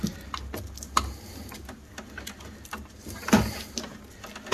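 Small scattered clicks and taps from a screwdriver and fingers working in an inkjet printer's printhead carriage, with two louder knocks about three and a half seconds in and near the end.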